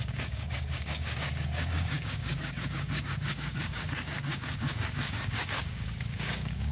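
Hand pruning saw cutting through a coffee tree branch in quick, even strokes, about five a second, pausing about five and a half seconds in before two last strokes.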